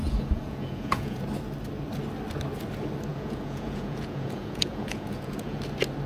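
Supermarket background: a steady low hum with a few light clicks and taps, as of produce and a shopping trolley being handled.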